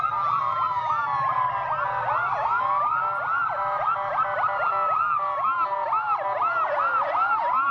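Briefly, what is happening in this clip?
Several police sirens sounding together from a passing police motorcycle escort and police vehicles: slow rising-and-falling wails overlapping with fast yelps, steady throughout.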